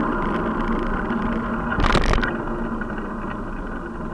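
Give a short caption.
Riding noise of a bicycle picked up by a bike-mounted action camera: a steady rumble and rattle from the tyres, the road and the mount, broken by a few sharp knocks over bumps.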